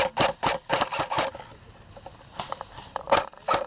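Airsoft guns firing: a quick string of shots, about five a second for the first second and a half, then a few more scattered shots later.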